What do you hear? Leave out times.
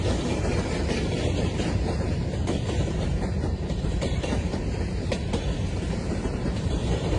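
Covered hopper cars of a freight train rolling past at steady speed: a continuous, even rumble of steel wheels on the rails.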